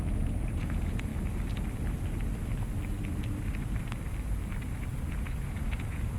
Poznan, Wilda district, yard of closed car school - contact microphones
sounds of ants in their hill. someone had JrF contact microphones plugged into their zoom recorder and left headphones on the ground. recording is made by placing sony d50 mics into one of the earpieces of the headphones. the surrounding sound got picked up anyway. Chris Watson unwittingly cutting into my recording by talking to other workshop participants.